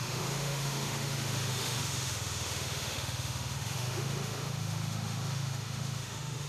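Motorcycle engine running close by, a steady low drone that eases off a little near the end.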